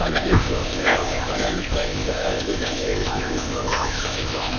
Paris, Marché Richard Lenoir, charity collector
Marché Richard Lenoir_Sunday market. Charity collector competing unsuccessfully for soundspace against market sound and fountain!